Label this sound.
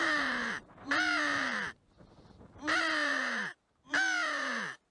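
crow call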